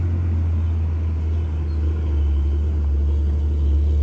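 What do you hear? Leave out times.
Heavy diesel truck engine pulling up a steep dirt grade close by, a deep steady note whose pitch slowly sinks as the engine is loaded.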